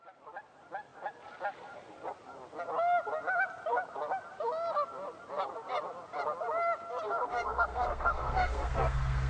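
A flock of geese honking, many short calls overlapping and growing louder. A steady low hum comes in about three-quarters of the way through.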